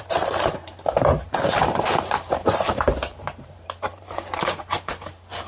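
Thin plastic gift wrap crinkling and tearing as it is snipped with small scissors and pulled open by hand, in irregular crackles and rustles.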